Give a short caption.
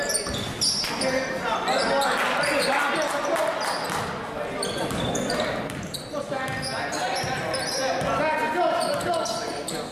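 Basketball game in a large gym: a ball dribbling on the hardwood court and footsteps, under steady crowd and player voices echoing in the hall.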